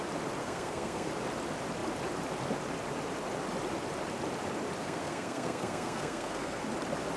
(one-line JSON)
{"title": "Laguna Negra, Picos de Urbion - Queda de agua, Laguna Negra", "date": "2013-04-16 10:00:00", "description": "Queda de agua na Laguna Negra em Picos de Urbion. Mapa Sonoro do rio Douro. Waterfall at Laguna Negra, Picos de Urbion. Douro River Sound Map.", "latitude": "41.99", "longitude": "-2.86", "altitude": "2006", "timezone": "Europe/Madrid"}